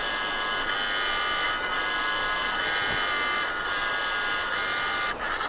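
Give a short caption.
Bosch GRL 300 HV rotary laser level auto-leveling itself.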